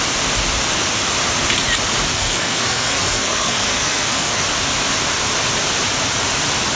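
A waterfall plunging into a pool: a steady, even rush of falling water.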